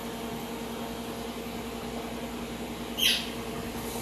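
A bird's single short chirp, falling sharply in pitch, about three seconds in, over a steady low electrical hum.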